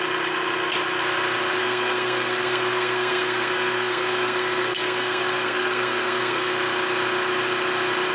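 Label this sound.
milling machine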